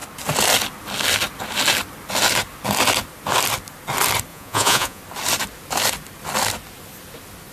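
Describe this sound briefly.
A metal spoon pressing and smoothing buttery crushed-biscuit crumbs into a cake tin, with a crunchy scrape on each stroke.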